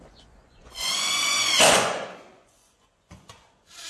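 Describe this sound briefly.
Cordless drill-driver run in two short bursts of a high whine.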